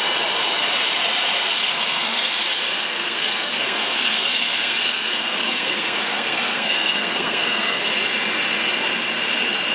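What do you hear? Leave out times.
Military jet engines running at idle as jets taxi on the apron: a steady, even engine noise with two high whining tones held throughout.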